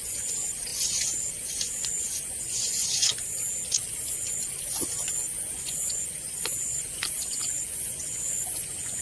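Insects shrilling high and steady in regular pulses, with two sharp clicks close together about a third of the way in and a few fainter ticks.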